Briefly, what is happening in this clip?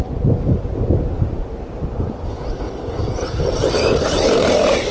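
Arrma Talion V3 RC truck on 6S power running over dirt: its brushless electric motor and tires on loose dirt, with wind on the microphone. Rises and falls as it drives.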